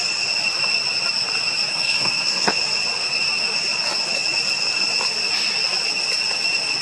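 Steady high-pitched drone of insects, unbroken throughout, with a single faint click about two and a half seconds in.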